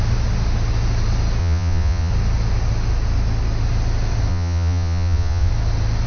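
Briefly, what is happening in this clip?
Piper Cherokee 180's four-cylinder Lycoming engine and propeller droning steadily, heard from inside the cabin on final approach, with some rush of air.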